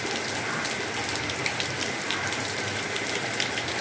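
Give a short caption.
Heavy rain pouring steadily: a dense hiss of falling rain with many sharp, close drop ticks.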